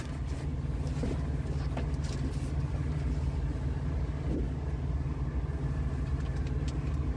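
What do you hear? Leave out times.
Steady low hum of a vehicle engine idling, heard from inside the cabin, with a few light knocks and clicks scattered through it.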